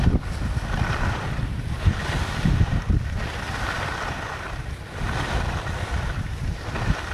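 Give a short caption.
Wind buffeting an outdoor microphone: an uneven, gusting rumble with a rush of noise above it.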